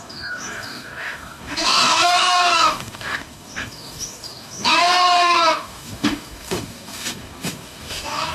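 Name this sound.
lamb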